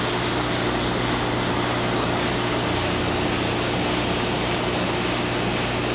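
Steady machine hum with an even hiss over it, unchanging and with no distinct knocks or clicks.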